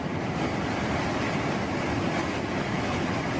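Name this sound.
river rapids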